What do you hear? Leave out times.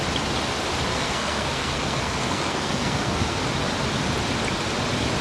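Steady outdoor background noise: an even hiss with a low rumble from breeze on the microphone.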